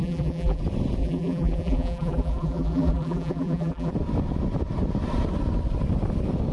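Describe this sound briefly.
Wind buffeting the microphone over the steady noise of a moving vehicle, a dense low rumble.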